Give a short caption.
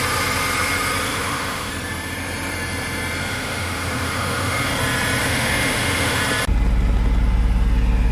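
Mercedes W124 300E's M103 3.0-litre straight-six idling steadily. It is heard first over the open engine bay.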